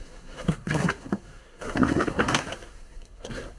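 Footsteps crunching through snow and snow-covered twigs, in a few uneven clusters of steps.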